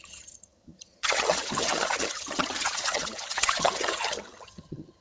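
A hooked trout thrashing and splashing at the surface of a small pond for about three seconds, starting about a second in.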